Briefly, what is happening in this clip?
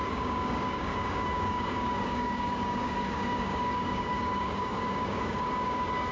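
Airbus A321neo with Pratt & Whitney PW1100G geared turbofan engines on final approach: a steady rumble under a high whine that holds one pitch.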